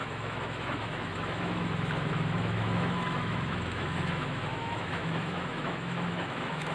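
Heavy rain falling steadily, with a low rumble that swells about one and a half seconds in and fades near the end.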